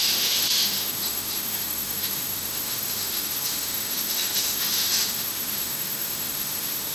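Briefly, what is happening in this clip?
Badgers fighting.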